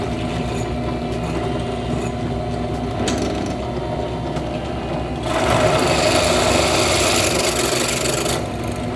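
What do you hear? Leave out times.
WEN 4208 benchtop drill press running steadily with a 7/32-inch cobalt bit cutting into the metal case of a lower ball joint, widening the hole to tap-drill size for a 1/4-28 grease fitting.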